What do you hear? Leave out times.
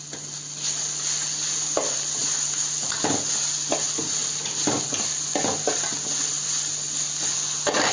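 Spinach, onions and green chillies sizzling in hot oil in a metal pot while a metal slotted spatula stirs them, scraping and knocking against the pot.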